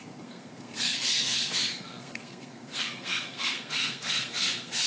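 Birds screaming: a quick burst of shrill, rapid calls about a second in, then a run of about eight shrill calls at roughly three a second near the end.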